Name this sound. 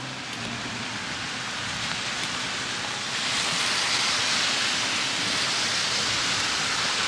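rain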